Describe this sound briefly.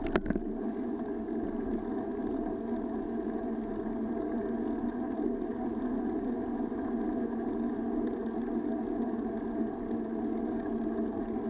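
Steady muffled rolling rumble of a bicycle riding over brick paving, picked up by a bike-mounted SJ4000 action camera.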